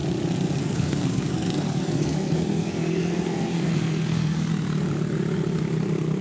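Racing quad bikes running on a dirt circuit, several engines blending into one steady drone.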